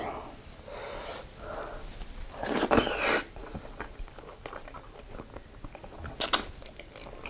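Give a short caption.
A person eating close to the microphone.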